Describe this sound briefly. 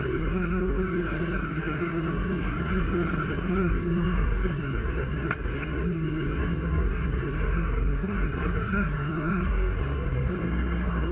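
A Sportsman stock car's engine, heard from inside its stripped cockpit, running at low speed with the throttle easing up and down in gentle swells.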